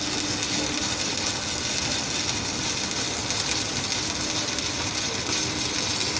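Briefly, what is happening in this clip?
Shielded metal arc (stick) welding with a KONY 400A IGBT inverter welder burning a 3.2 mm L-55 electrode: the arc gives a steady, even hiss without a break for the whole run. The evenness is the sign of a very stable welding current.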